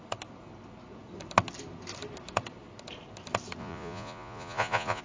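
Computer keyboard keys being pressed one at a time, sharp single clicks roughly a second apart, then a quick run of three keystrokes about four and a half seconds in.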